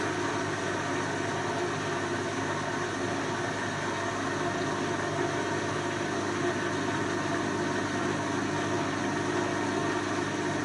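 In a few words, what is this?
washing machine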